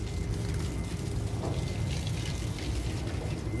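Garden hose running, a steady stream of water pouring from its open end and splashing onto plants and soil.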